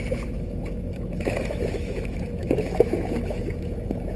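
A hooked bass thrashing at the surface beside a small boat, with one sharp splash right at the start, followed by quieter sloshing of water and a few light knocks.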